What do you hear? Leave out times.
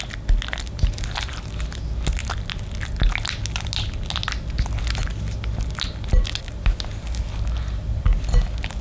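Silicone spatula stirring cream cheese frosting with heavy cream in a glass bowl: wet squishing and scraping against the glass in quick, irregular strokes.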